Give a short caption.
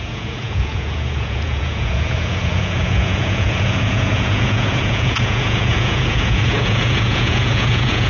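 Strong wind buffeting the microphone, a rumbling rush that builds gradually in strength.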